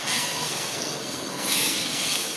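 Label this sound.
outdoor ambience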